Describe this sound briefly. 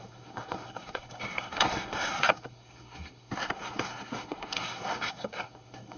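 Baseball trading cards being slid out of a cardboard-and-plastic pack box and set onto a stack, a few short bursts of cards and cardboard rubbing and scraping against each other.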